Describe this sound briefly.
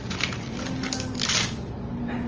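An adhesive plastic stencil being peeled off a painted surfboard cutout.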